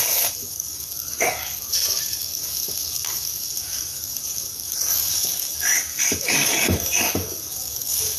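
Chicken tikka skewers sizzling on a grill with a steady hiss, with a sharp click about three seconds in and a few louder bursts of noise near the end as the skewers are handled.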